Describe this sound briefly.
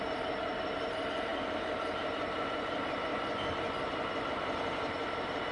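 GB Railfreight Class 66 diesel locomotive's two-stroke EMD V12 engine running as it approaches slowly with its train, growing steadily louder until it draws level. A steady high whine sits over the engine throughout.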